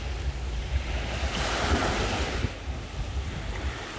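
Small sea waves breaking and washing up the shore, with one wash swelling about one and a half seconds in and fading away near three seconds. Wind on the microphone adds a low rumble throughout.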